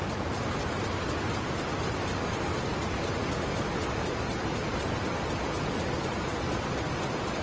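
Pickwell 190 cm rapier loom weaving at high speed: a steady, dense mechanical clatter with a regular beat of about four strokes a second as the rapiers carry the weft and the reed beats up each pick.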